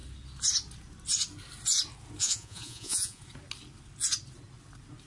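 Eurasian tree sparrow chick giving short, harsh, high begging chirps, repeated about every half second or so while it is being hand-fed.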